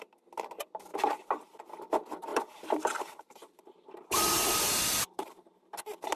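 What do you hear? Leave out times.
Cordless drill-driver running in four short bursts, driving screws out of a car's floor panel. Between the bursts come clicks and knocks from the panel, the screws and the tool being handled.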